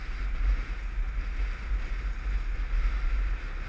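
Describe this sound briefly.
Wind rushing and buffeting over a helmet-mounted camera on a moving motorcycle: a steady rush with a heavy low rumble, road noise mixed in.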